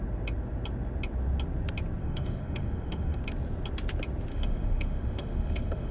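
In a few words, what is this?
turn signal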